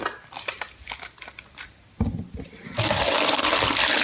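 Soapy lathered hands squishing and rubbing together with soft wet clicks. A low thump comes just after two seconds, and about three seconds in a tap starts running in a steady rush of water into the sink.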